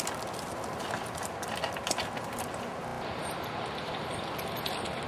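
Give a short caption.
Baby coatis scrabbling over dry leaves and tree bark: scattered light clicks and rustles over a steady outdoor hiss.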